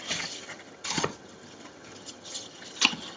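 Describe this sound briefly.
Wooden boards knocking and scraping against each other while a one-handed bar clamp is squeezed tight around them.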